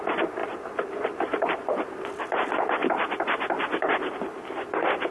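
Spatula stirring and scraping thick choux pastry dough in a stainless steel saucepan, with irregular knocks and scrapes against the pan several times a second, as the dough is dried out over the heat.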